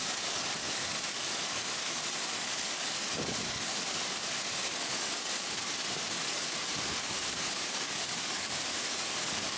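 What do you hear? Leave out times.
Large waterfall crashing onto rocks at close range.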